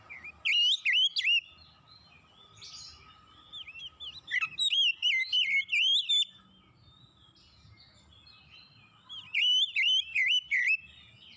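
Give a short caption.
Oriental magpie-robin singing.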